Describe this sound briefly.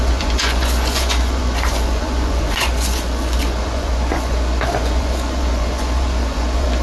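Scattered light clicks and taps of small items and cardboard packaging being handled on a desk.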